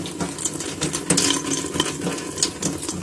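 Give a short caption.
Cat lapping water straight from a running tap: rapid, irregular wet tongue clicks over the steady trickle of the faucet stream.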